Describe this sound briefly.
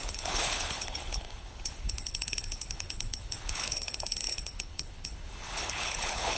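Ultralight spinning reel clicking and ratcheting in repeated runs of rapid clicks while a large catfish is fought on it, line going out and being cranked back.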